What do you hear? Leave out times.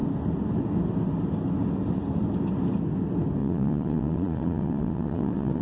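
Cabin noise inside a Ryanair Boeing 737 taxiing on the ground: a steady, even, low rumble from the jet engines and the airframe.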